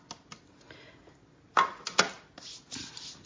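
Handling noise at a craft table: light clicks and taps of supplies being moved and set down, with two louder knocks about one and a half seconds in as the embossing powder tray and powder jar go down on the desk.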